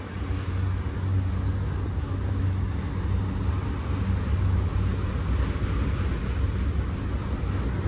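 Freight train of autorack cars rolling past on the grade: a steady low rumble of wheels on rail with a broad rushing noise over it.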